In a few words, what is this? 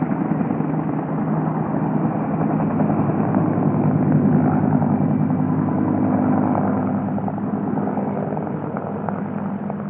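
helicopter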